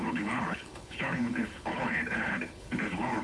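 Voice audio from an Icom IC-7300 transceiver's speaker, demodulated from an AM test signal made by a signal generator. The sound is thin and narrow-band, in phrases broken by short pauses.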